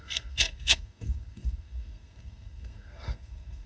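A few light, sharp metallic clicks, most in the first second, as wire ring terminals and a nut are fitted by hand onto a battery's threaded terminal stud, with fainter small taps after.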